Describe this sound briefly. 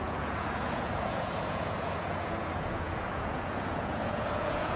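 Steady freeway traffic noise: passing vehicles and tyres on the road.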